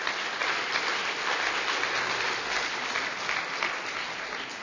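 Audience applauding, swelling quickly and then dying away near the end.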